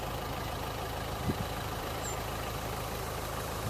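An engine idling steadily under a constant low hum, with a faint high chirp twice and a soft thump near the middle.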